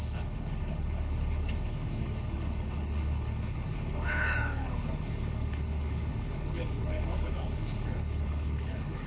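Steady low hum of the tour boat's engine, with one drawn-out, falling vocal exclamation about halfway through.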